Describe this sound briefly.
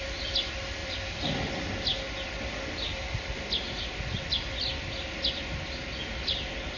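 Small birds chirping repeatedly over the faint, steady low rumble and hum of a distant class 232 diesel locomotive running, its exhaust smoking.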